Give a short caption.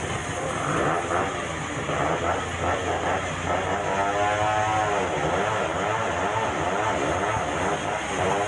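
Band sawmill running and cutting a red meranti log: a steady machine noise whose pitch wavers up and down.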